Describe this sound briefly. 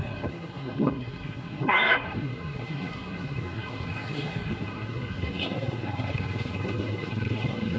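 Steady engine and road rumble of a vehicle driving through light traffic.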